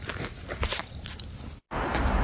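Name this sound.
creek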